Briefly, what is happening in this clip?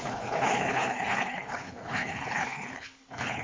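Several dogs growling almost without a break while tugging together on a rope toy: play growling in a three-way game of tug-of-war.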